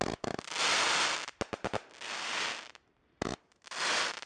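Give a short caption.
Daytime fireworks cake (Red Apple Triumph Daytime Celebration, 500 g) firing shots one after another at uneven spacing.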